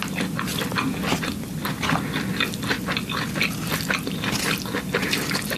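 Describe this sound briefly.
Close-miked chewing of a mouthful of rice vermicelli noodles: many soft, quick wet mouth clicks.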